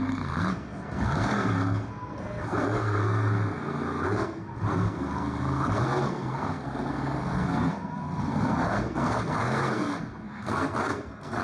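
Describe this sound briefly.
Monster truck engine revving hard, its pitch and loudness rising and falling in repeated throttle bursts.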